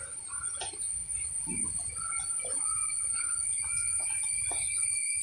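A steady high-pitched insect drone that grows louder, with a few short bird chirps over it.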